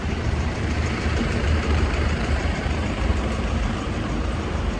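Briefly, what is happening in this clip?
Street traffic running steadily, with a double-decker bus engine close by giving a low rumble.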